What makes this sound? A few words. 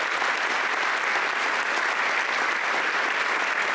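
audience applause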